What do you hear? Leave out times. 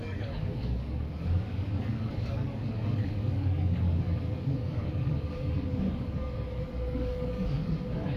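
Inside the saloon of a Class 142 Pacer diesel railbus: the steady low rumble of its underfloor diesel engine and running gear.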